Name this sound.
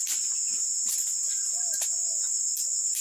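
pole chisel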